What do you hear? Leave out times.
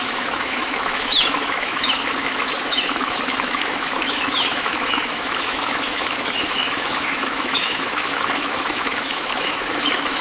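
Steady trickling running water.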